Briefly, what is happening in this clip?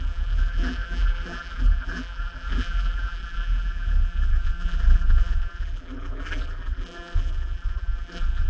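Dirt bike engine running under load and revving up through the gears several times, with heavy wind buffeting on the microphone and scattered clatter of stones and the bike's parts.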